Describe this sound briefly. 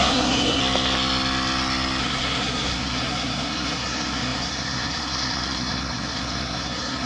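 A motor engine running at a steady speed with a low pulsing hum.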